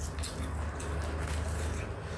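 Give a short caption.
Chewing a mouthful, with small squishes as fingers mix rice into chili sambal in a stone mortar and a few sharp clicks, over a low steady hum.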